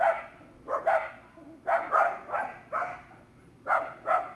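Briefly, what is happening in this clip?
A dog barking over and over in short runs of two to four barks.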